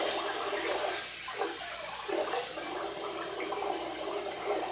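Bathroom sink tap running steadily while a razor blade is rinsed clean under it, with a few light knocks.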